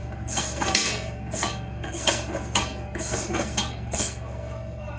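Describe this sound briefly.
Homemade motor-driven mini power hammer: a steady electric-motor hum.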